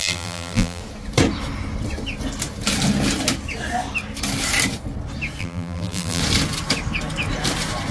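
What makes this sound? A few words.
knocks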